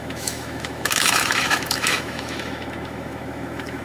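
Crunching of crisp potato sticks being chewed: a click or two, then a dense run of crunches about a second in that fades away.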